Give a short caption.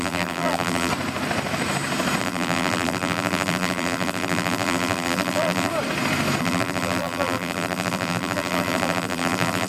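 Airbus AS350 AStar single-engine turbine helicopter running on the ground before lift-off, main and tail rotors turning. The sound is steady.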